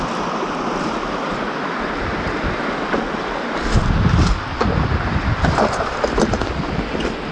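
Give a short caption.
Shallow mountain river running over stones, with wind buffeting the microphone in uneven low gusts.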